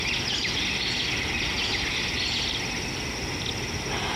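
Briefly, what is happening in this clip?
Steady outdoor ambience dominated by an insect chorus: a continuous high-pitched buzz and trill with scattered short chirps.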